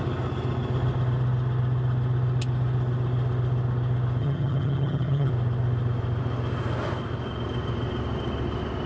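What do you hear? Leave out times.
Scania V8 truck engine running under way, heard from inside the cab.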